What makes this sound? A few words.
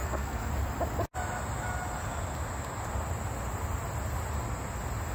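rooster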